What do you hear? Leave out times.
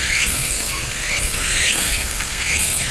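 Outdoor ambience of insects.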